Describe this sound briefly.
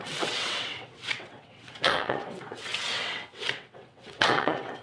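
Heavy, forceful breathing of a strongman straining through a barbell deadlift.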